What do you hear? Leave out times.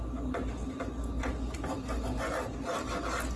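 Knife cutting into a baked salmon fillet on a metal baking sheet.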